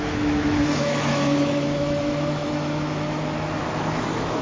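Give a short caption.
BMW K100RT sidecar outfit's four-cylinder engine revving as it pulls away.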